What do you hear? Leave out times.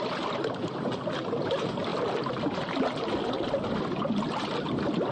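Ocean waves: a steady hiss of surf and churning water.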